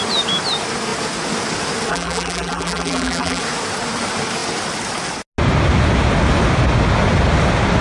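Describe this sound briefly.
Waterfall rushing in a steady hiss.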